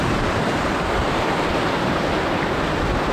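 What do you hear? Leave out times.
Shallow surf washing over the beach, with wind buffeting the microphone.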